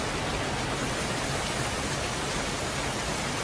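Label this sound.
rain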